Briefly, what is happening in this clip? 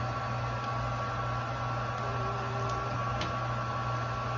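Steady whirring of a small electric blower motor, with a low hum and two fixed high tones.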